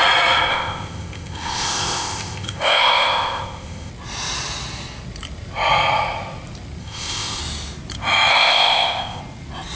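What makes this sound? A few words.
breathing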